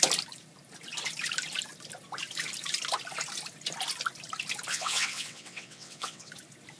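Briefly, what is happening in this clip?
Two young ducks splashing and bathing in a water-filled utility sink: irregular small splashes and drips of water come and go throughout.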